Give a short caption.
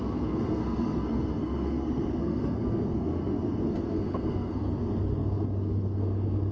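Cabin sound of a De Havilland Canada Dash 8-400 (Q400) turboprop, its engines and propellers droning steadily.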